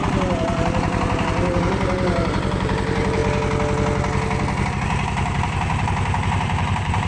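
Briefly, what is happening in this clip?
Single-cylinder diesel engine running steadily after starting, with an even, rapid chugging.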